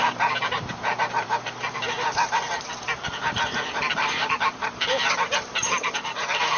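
A flock of white domestic geese honking, with many short calls overlapping one another.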